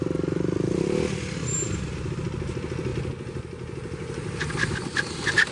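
Motorcycle engines running at low speed: one idling close by, another riding up slowly. A few short high squeaks come near the end.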